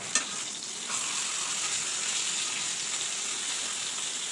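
Turmeric-coated whole fish frying in hot oil in a kadai, a steady sizzle. A sharp knock about a third of a second in as a metal spatula turns the fish, after which the sizzle gets louder.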